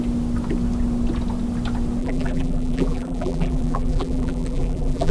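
Bow-mounted electric trolling motor running with a steady hum, over a low rumble of wind on the microphone, with scattered light ticks.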